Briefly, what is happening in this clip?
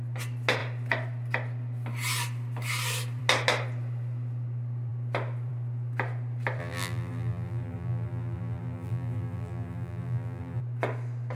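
Kitchen knife cutting strawberries on a plastic cutting board: irregular sharp taps and short scrapes of the blade on the board, in clusters with pauses between. A steady low hum runs underneath.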